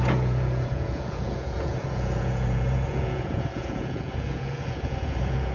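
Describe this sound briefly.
2006 Bobcat S300 skid-steer loader's diesel engine running steadily as the machine manoeuvres, its note shifting briefly a few times.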